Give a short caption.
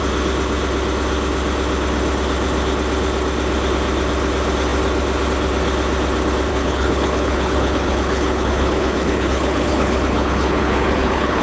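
CrossCountry Class 170 Turbostar diesel multiple unit's underfloor diesel engines running steadily as the train moves through the station, a continuous low hum.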